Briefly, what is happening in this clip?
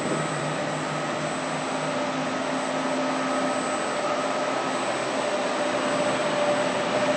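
Frecciarossa ETR 500 high-speed electric train running past along the platform: a rolling wheel-and-rail rumble with a steady electric hum.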